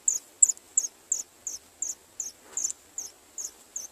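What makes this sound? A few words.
nestling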